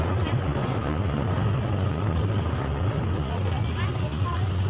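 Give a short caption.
Small motorbike engine running steadily at cruising speed, a constant low drone under wind and road noise on the microphone, heard from the rider's seat.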